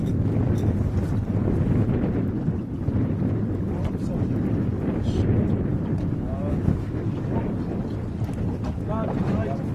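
Wind buffeting the microphone on a boat at sea, a steady low rumble, with faint voices near the end.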